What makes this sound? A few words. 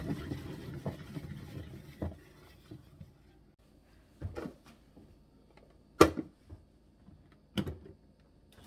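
salad spinner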